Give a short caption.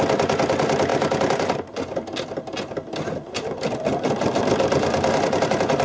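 Brother PE-700 embroidery machine stitching a design, its needle running in a fast, even rhythm.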